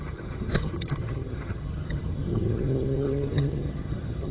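A volleyball being struck by hand: one sharp smack under a second in is the loudest sound, with fainter ball contacts later. Underneath runs a low wind rumble on the head-mounted action-camera microphone and a drawn-out engine hum rising slightly in pitch.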